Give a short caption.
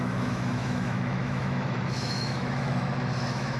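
GO Transit diesel commuter train passing close by: a steady, loud low engine drone over a rumble of wheels on track.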